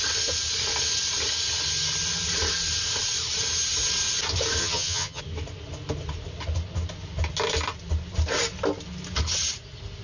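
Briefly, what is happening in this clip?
A handheld power drill with a paddle mixer stirring Thistle hardwall plaster in a metal bucket.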